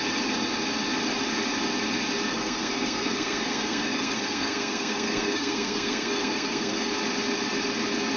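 Milling machine spindle running at a steady speed while a long-series 70 thou drill bores a small, deep hole in metal: an even motor hum with faint steady tones.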